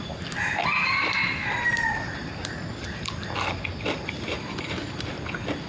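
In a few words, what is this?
rooster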